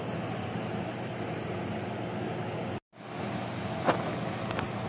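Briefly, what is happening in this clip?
A steady rushing, fan-like noise with a low hum underneath, cutting out for an instant several times.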